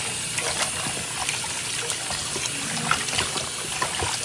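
Kitchen tap running into a plastic bowl of raw chicken pieces as hands rub and rinse them in the water, a steady splashing with many small splashes and knocks.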